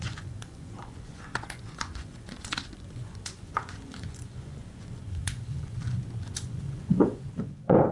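Fresh red chillies being handled by hand: small crisp snaps and rustles as the stems are pinched off. Near the end come a couple of louder knocks and a scrape on the stone mortar as the pestle is lifted and the chillies are dropped in.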